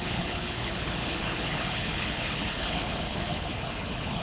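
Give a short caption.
Kolibri Hellfire quadcopter drone in flight, its motors and propellers giving a steady high whine whose pitch wavers up and down as it manoeuvres.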